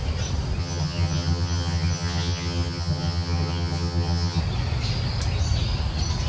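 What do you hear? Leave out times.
Outdoor ambience: a steady low rumble.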